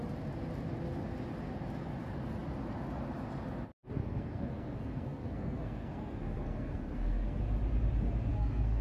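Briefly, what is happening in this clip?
Steady city road traffic noise from passing cars.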